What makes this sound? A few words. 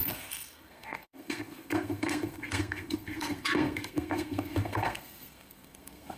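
motor drill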